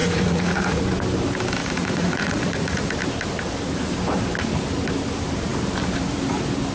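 Light ticks and scratches of a heated nakwha burning iron worked against hanji paper, with a quick run of about eight ticks near the middle and a sharper tick about four and a half seconds in. A low steady hum runs underneath.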